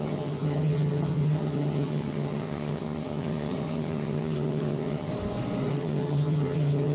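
A steady machine hum made of several held tones, which swells into a louder low drone twice, about half a second in and again near the end. A brief faint high sound comes about halfway through.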